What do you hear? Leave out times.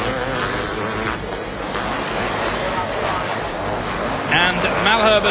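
Two-stroke motocross race bikes running on the circuit, their engine notes rising and falling as riders open and close the throttle.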